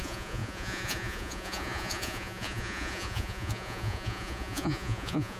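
Clothes hangers clicking faintly as garments are pushed along a store rack, over a steady low background hum. Two brief sounds with a falling pitch near the end.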